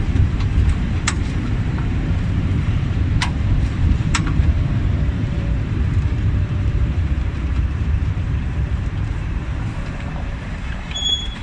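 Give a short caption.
Heritage tram running on its rails: a steady low rumble, with a scatter of sharp clicks and knocks from wheels and track.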